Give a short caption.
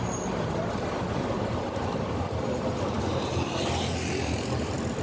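Engine and road noise heard from inside a moving vehicle.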